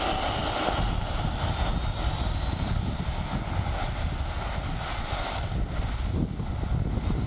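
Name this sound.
wind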